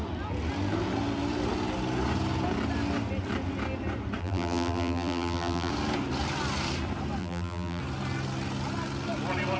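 Several minivan engines running and revving together, their pitches rising and falling under a steady low rumble, as the vans push and ram one another in a demolition derby.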